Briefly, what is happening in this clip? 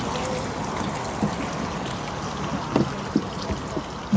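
Water steadily trickling and bubbling from a small stone bowl fountain.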